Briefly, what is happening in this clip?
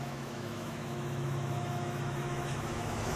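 Two KAI CC 205 diesel locomotives hauling a loaded coal train approach, the steady drone of their engines growing louder and louder.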